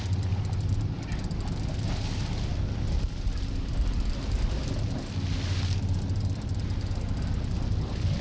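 Sportfishing boat's engines running with a steady low hum, under a rushing wash of water and wind that swells and fades a few times.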